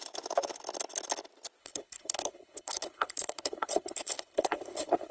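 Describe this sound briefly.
Hand tools and small metal parts clinking, scraping and rattling in irregular bursts.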